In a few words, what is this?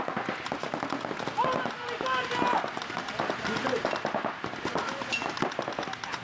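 paintball marker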